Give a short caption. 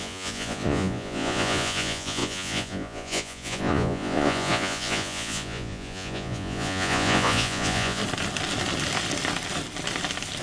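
Hands crushing and crumbling dry, dusty clumps of coloured powder, a dense crunchy crackle full of small sharp cracks and crumbles.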